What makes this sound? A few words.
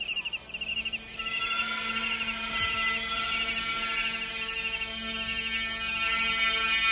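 cricket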